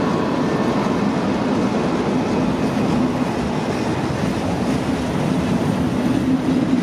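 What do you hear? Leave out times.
A double-deck regional push-pull train moving slowly past, with a steady running noise of wheels on rails and a faint steady hum.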